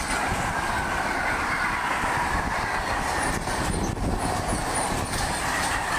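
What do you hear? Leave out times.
Freight train hauled by an electric locomotive passing close by at speed.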